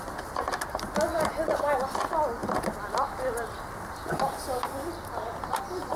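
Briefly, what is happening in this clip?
Irregular light clicks and knocks of plastic and metal as gloved hands handle and refit the corrugated air-intake hose and its connectors in a van's engine bay.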